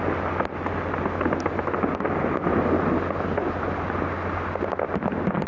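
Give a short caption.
Fireworks display: a dense, continuous crackle and popping of many shells bursting, with sharper cracks scattered throughout. A steady low hum runs underneath.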